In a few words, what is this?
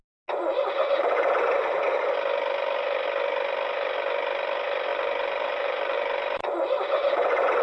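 tractor engine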